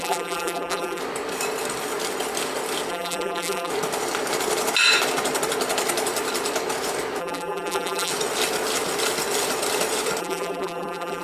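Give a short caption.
Wire whisk beating egg yolks, sugar and cornstarch in a glass bowl: an even, quick scraping and ticking of the wires against the glass.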